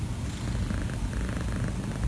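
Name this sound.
cat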